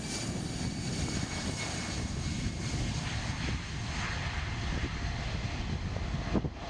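Airbus A319 airliner's twin jet engines at takeoff thrust as it accelerates down the runway on its takeoff roll: a loud, steady rumble with a high whine on top.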